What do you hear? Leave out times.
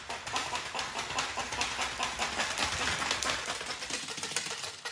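Duck push-walker toy rolled across a hard floor, its flapping plastic feet slapping the floor in a rapid, continuous clatter.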